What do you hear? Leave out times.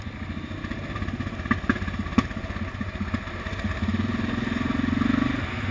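ATV engine running while riding a trail.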